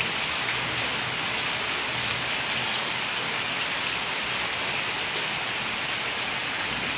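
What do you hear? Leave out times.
Heavy rain falling steadily onto a courtyard covered with standing water and onto the surrounding roofs.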